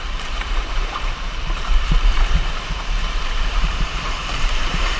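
Class 3–4 river rapids rushing and churning around an inflatable raft, with a paddle stroking and splashing in the water and a low rumble throughout.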